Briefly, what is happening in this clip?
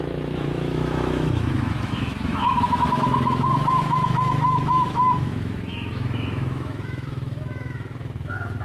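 Zebra dove (perkutut) cooing.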